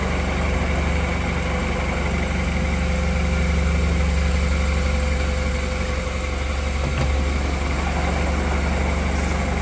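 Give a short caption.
Freshly rebuilt BMW N20 2.0-litre turbocharged four-cylinder in a BMW X3 idling steadily, still cold, smooth and quiet.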